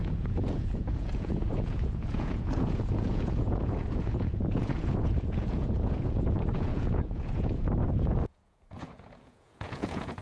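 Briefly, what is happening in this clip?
Mountain bike ridden fast downhill on a rough dirt trail: wind buffeting the camera microphone over a constant rattle and rumble of tyres and bike over the ground.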